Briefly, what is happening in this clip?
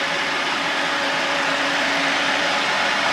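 Vernier FV3 milling machine running under power: a steady hum from its electric motor and gearbox.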